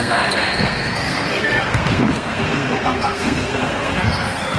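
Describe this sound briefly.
A basketball bouncing on a wooden gym floor, with a steady murmur of voices from players and spectators, all echoing in a large indoor hall.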